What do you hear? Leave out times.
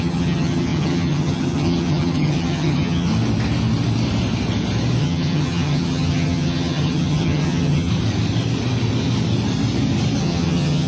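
Harley-Davidson Iron 883's air-cooled V-twin, breathing through a Vance & Hines aftermarket exhaust, idling loudly and steadily.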